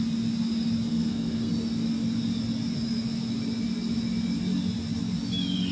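A steady low engine-like hum, with faint thin high tones above it and a short falling chirp near the end.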